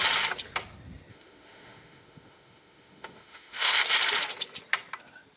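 Recoil starter of a Honda E40 portable generator pulled twice, about four seconds apart. Each pull is a short burst of the engine being cranked over, and it does not keep running.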